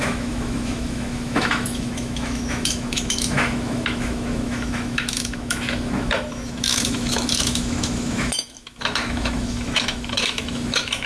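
Hand ratchet with a T27 Torx bit on an extension clicking in short, irregular runs as the screws of a Harley-Davidson primary clutch inspection cover are backed out, with small metallic clicks and taps from the screws and tool. A steady low hum runs underneath.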